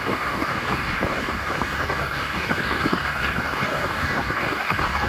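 Small engine of a moving three-wheeled auto-rickshaw running steadily, with a constant clatter of rattles and road noise.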